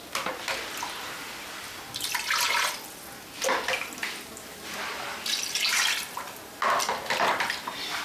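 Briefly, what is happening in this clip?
Water splashing and pouring in uneven bursts as it is scooped with a plastic cup from a basin and poured into a steel pot of beef shank pieces.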